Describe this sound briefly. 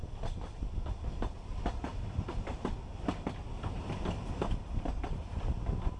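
Narrow-gauge railway carriage running at speed, heard from an open carriage window: a steady rumble with the clickety-clack of wheels over the rail joints.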